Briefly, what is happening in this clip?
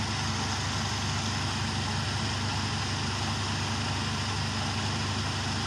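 Carbureted car engine idling steadily, with no revving. This is the engine before its repair, in the high-RPM state the fault causes.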